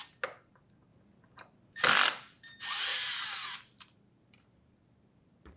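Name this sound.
drill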